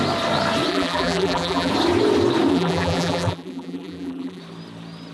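Two low cooing bird calls, dove-like, over a loud hiss that cuts off suddenly just before the middle. After it there is a fainter, wavering high chirping.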